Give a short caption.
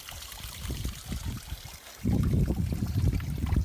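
Water pouring from a pipe into a metal trough, splashing steadily.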